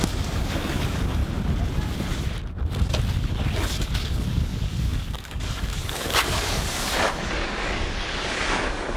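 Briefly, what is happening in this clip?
Wind buffeting the microphone of a camera moving down a ski run, a heavy low rumble over the scrape of snowboards sliding on packed snow.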